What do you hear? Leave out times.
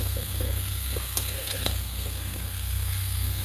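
Sweet-pumpkin pieces sizzling as they fry in oil in a metal karahi, with a few sharp clicks and scrapes from a spatula stirring them.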